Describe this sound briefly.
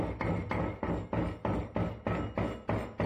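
A hand-held stone repeatedly pounding dried salted beef against a porous stone slab, crushing it into shredded machaca.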